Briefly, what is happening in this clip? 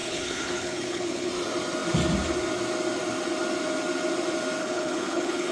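Bestarc MIG145 welder running gasless flux-core wire on a test weld.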